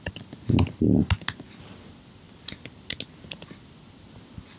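Sparse keystrokes on a computer keyboard: a few scattered clicks in two small clusters, with a brief low thump about a second in.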